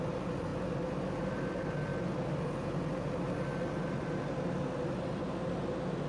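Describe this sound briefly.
JCB backhoe loader's diesel engine running steadily as the machine manoeuvres, a continuous low engine note with no pauses.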